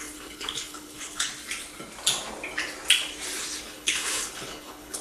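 Close-miked eating sounds: wet chewing and lip-smacking as mouthfuls of rice are eaten by hand, a string of short irregular smacks and clicks.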